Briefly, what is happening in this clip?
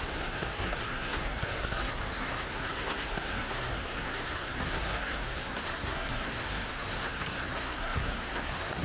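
Steady rain falling, a dense patter of small drops hitting the ground.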